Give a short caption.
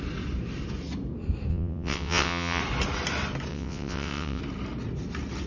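Crackling and crinkling noises, many short sharp crackles, from the crisp skin of a roast pork knuckle and the aluminium foil it sits on as they are handled.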